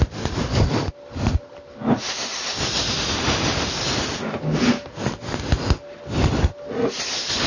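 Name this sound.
air blow gun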